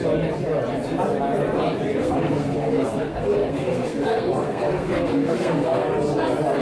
Amesbury, Salisbury, UK - 018 Public consultation